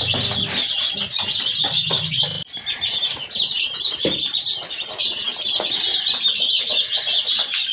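A large flock of day-old chicks peeping continuously in a dense chorus of short, high chirps. A low hum underneath stops about two seconds in.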